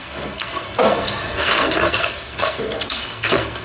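Close-up eating sounds: chopsticks stirring and lifting starch noodles in a paper cup of hot and sour soup, with mouth sounds from chewing. Sharp clicks and smacks come about a second in, near two seconds, and twice near the end.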